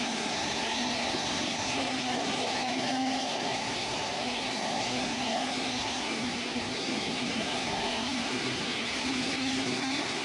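Steady whirring drone of a motor-driven machine, with a faint hum that wavers in and out.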